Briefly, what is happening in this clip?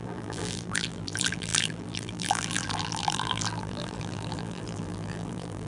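Milk poured into a pan of dry oats, splashing and trickling irregularly.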